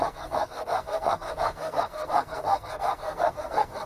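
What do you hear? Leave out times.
Hand saw cutting through wood in steady, even back-and-forth strokes, cutting firewood.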